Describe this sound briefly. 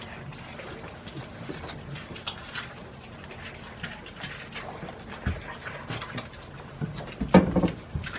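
Goats snuffling and chewing as they eat treats from a hand, with many short clicks and rustles.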